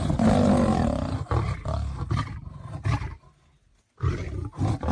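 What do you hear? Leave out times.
A lion and a tiger fighting, with loud, almost unbroken roaring and growling.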